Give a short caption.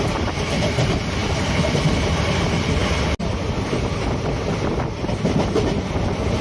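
Passenger train running at speed, heard from on board: a steady, loud rumble of the wheels on the track.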